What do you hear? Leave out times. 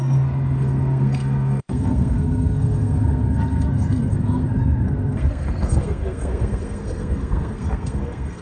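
Steady hum and rumble of an aerial ropeway cabin running along its cables.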